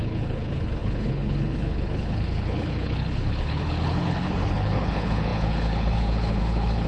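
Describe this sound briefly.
Isuzu NPR 115 six-wheel truck's diesel engine running while the truck reverses through sandy field soil.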